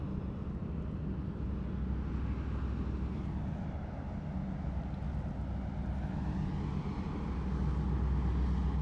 Soundscapes > Urban
Dunkerque remorqueur DigueDuBraek
A tugboat and its powerful engine is passing along the famous "Digue du Braek" in Dunkerque's industrial port, and the following wake making waves. Industries in the background. Un bateau remorqueur au traverse la célèbre Digue du Braek dans le port industriel de Dunkerque, suivi des vagues provoquées par son sillage. Ambiance industrielle environnante. Sennheiser MKH30&MKH50, decoded MS stereo